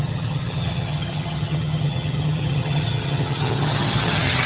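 Diesel engine of a long-nose semi-truck with a loaded trailer running with a steady low drone as it drives past. Road and tyre noise swell about four seconds in as it comes closest.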